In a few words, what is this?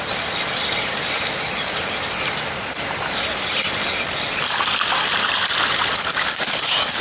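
river ambience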